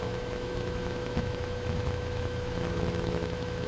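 Steady faint hiss with a constant low hum and a thin steady tone: room tone with electrical hum, and no distinct event.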